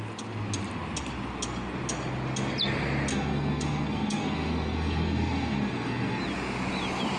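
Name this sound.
songbird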